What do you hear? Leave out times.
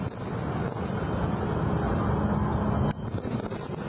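Fireworks display: a dense, steady crackling rumble from the pyrotechnics.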